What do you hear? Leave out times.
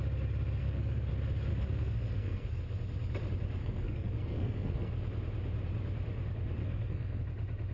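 Honda CB750's air-cooled inline-four engine pulling the motorcycle along at low speed.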